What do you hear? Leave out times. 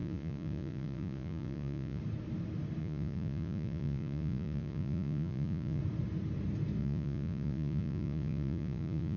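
Cabin noise of an airliner taxiing, heard from inside the passenger cabin.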